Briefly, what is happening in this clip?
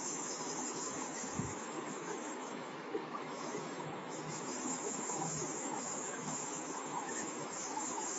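Board duster rubbing across a chalkboard, a steady high hiss made of quick repeated wiping strokes.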